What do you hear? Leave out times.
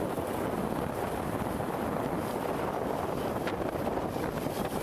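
Steady rushing noise of wind buffeting the microphone and skis sliding over packed snow while skiing downhill.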